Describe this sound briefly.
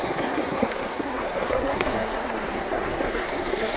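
River water running steadily past a cobble bank: an even rush and babble.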